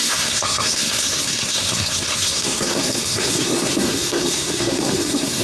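Freshly added sliced onions sizzling in hot oil in an aluminium pot, with a wooden spatula scraping and clicking against the pot as they are stirred. The sizzle is strongest at first and eases a little toward the end.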